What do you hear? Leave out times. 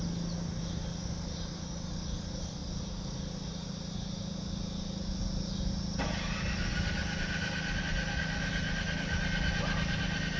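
FS&S STH-10 outdoor warning siren coasting down after its two-minute alert, a low steady hum as the rotor slowly spins down.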